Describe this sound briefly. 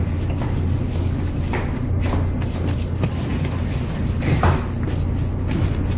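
Gloved hands rubbing oil into a bare foot in a massage: a soft, steady rubbing.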